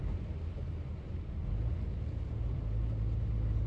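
Truck's diesel engine heard from inside the cab, a steady low drone that grows a little louder about halfway through.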